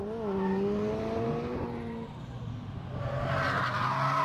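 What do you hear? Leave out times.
Drift car sliding under power: its engine revving up and down in rising and falling sweeps while the rear tyres screech.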